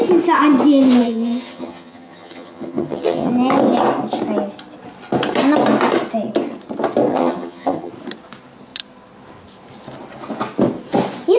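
Hard plastic toy parts clicking, knocking and clattering as a toy playhouse and its pieces are handled and taken out of the box, between a child's remarks.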